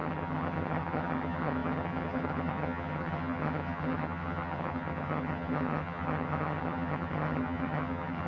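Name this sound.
background hum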